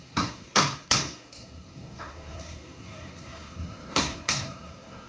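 Sharp metal knocks and clinks of hand tools and parts on a workbench: three quick ones in the first second or so and two more about four seconds in, some with a short ring.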